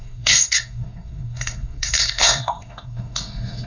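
Fingers working the pull tab of an aluminium beer can to open it: a few short, sharp clicks and snaps, the loudest about two and a half seconds in.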